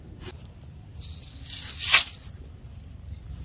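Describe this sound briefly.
A macaque biting and chewing soft mango, with irregular wet crunches and smacks.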